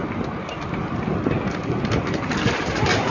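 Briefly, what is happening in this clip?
Bicycle rolling along a paved trail: tyre noise and rattling, with wind on the microphone.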